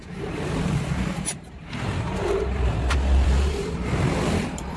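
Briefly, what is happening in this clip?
Motor vehicle engines running in the background, swelling and fading several times, with a few light metallic clicks from engine parts being handled.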